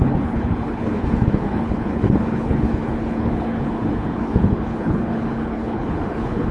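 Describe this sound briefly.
Running noise inside a JR East 205 series 0 subseries electric train's motor car at speed.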